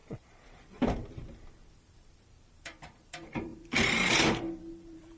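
Clicks and knocks from work on the air handler's sheet-metal cabinet and blower housing. About three and a half seconds in comes a loud metal clank that rings on for a second or two.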